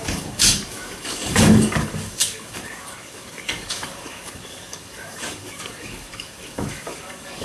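Close-miked eating sounds: wet mouth clicks and smacks of chewing a forkful of fried cabbage. The loudest smack comes about one and a half seconds in, followed by quieter chewing and a few more clicks near the end.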